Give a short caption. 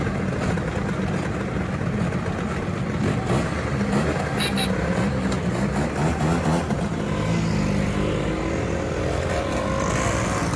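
A line of motor scooters riding past one after another, their small engines running and revving, with pitch rising and falling as each one goes by.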